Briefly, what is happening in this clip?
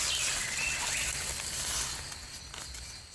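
Steel knife blade scraping and digging in forest soil and dry leaf litter to cut out a mushroom.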